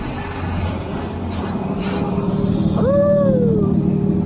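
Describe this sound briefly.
A vehicle engine running steadily with a low hum.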